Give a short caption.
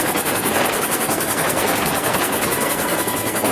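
Bell UH-1 "Huey" helicopter in flight, heard from inside the cabin: steady rotor and engine noise with a constant high whine.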